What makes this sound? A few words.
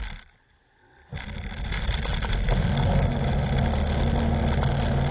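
boat engine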